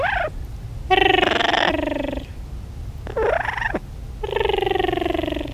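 Yellow-naped Amazon parrot calling four times: a short gliding call at the start, a loud call about a second in, a brief rising-and-falling call midway, and a longer, slightly falling call near the end.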